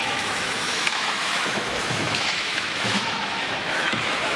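Ice hockey play: skates scraping across the ice, with scattered sharp clacks of sticks and puck.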